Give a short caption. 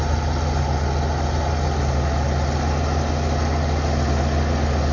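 Komatsu D61EX bulldozer's diesel engine running steadily.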